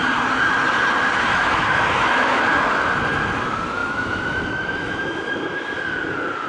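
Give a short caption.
Emergency vehicle sirens: a slow rising and falling wail with engine and road noise beneath.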